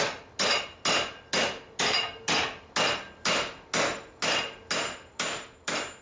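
Hand hammer striking a red-hot railroad spike clamped in a vise, in a steady rhythm of about two blows a second, each blow with a short metallic ring. The smith is bending the spike to a sharper angle.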